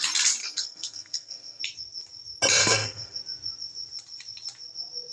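Metal spoon clinking and scraping in a steel mixing bowl while baking powder is spooned from a paper packet, with one louder rustle and clatter about two and a half seconds in. A steady high-pitched trill carries on underneath.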